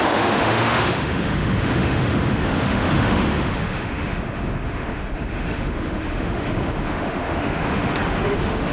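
Land Rover Discovery 300Tdi diesels driving through water: a loud rush of splashing spray for about the first second, then a steady rumble of engine and wind noise.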